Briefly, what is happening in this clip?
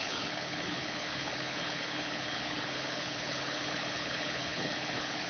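Tractor diesel engines of a Mahindra 575 DI and a Farmtrac 45 running hard under heavy load, pulling through wet, muddy soil.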